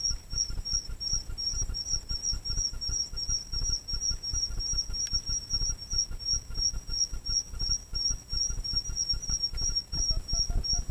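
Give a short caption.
Night insects calling: a steady, fast-pulsing high-pitched trill, over a faint low rumble.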